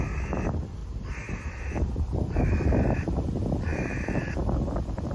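A crow cawing four times, evenly spaced about a second and a third apart, each caw short and level in pitch.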